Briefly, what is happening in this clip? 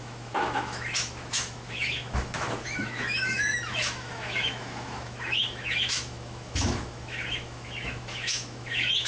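Scattered bird chirps and squawks, some with quick pitch glides, over a steady low hum, broken by a few sharp knocks.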